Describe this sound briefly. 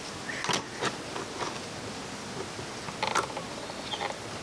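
Pliers clicking and knocking against a spring hose clip and the plastic parts of a dishwasher's sump as the clip is worked into place: a handful of separate clicks.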